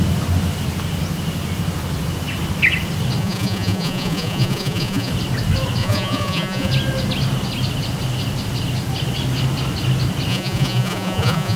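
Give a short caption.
Outdoor ambience of insects.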